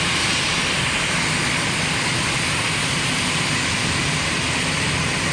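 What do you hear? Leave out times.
Airbus A320-214's CFM56 jet engines running at taxi power: a steady, loud rush of noise with a high whine on top.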